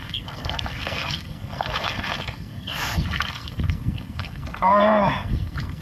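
Soft splashing and sloshing of hands working in shallow water over grass while grabbing at a fish. About four and a half seconds in comes a brief, louder pitched cry that rises and falls.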